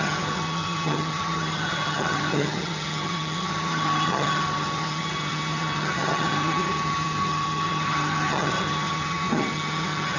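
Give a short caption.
OKK VB-53 vertical machining center running: a steady high spindle whine over a constant lower machine hum.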